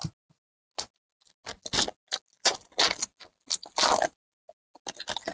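Foil wrapper of a trading card pack being torn open and crinkled by hand: a run of short, sharp crackles, loudest about four seconds in, with a quicker cluster of small crinkles near the end.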